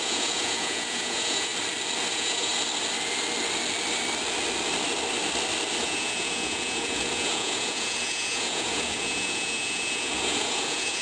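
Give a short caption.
Hago siphon oil burner firing: a steady roar of burning, air-atomized oil. Over it, a thin whistle steps up in pitch several times.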